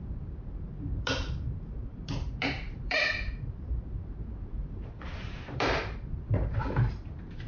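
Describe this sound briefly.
Knocks and clicks as butter cubes drop into a plastic blender jar and the lid is fitted.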